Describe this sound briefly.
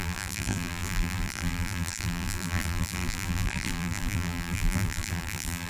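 Wood campfire crackling, with irregular sharp pops and snaps over a low steady rumble.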